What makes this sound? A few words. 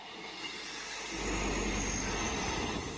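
train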